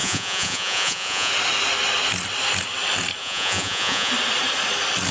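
Vacuum cleaner running steadily, its hose end held against a cat's mouth.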